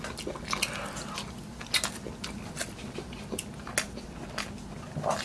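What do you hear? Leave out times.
Close-miked chewing of a mouthful of rice and spicy stir-fried pork, with wet mouth clicks and a few sharp clicks.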